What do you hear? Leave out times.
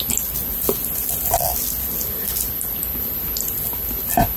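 Close-miked eating sounds: a fork clicking, wet chewing of soft cake, and sharp crunches, likely from bites of a caramelized nut tart.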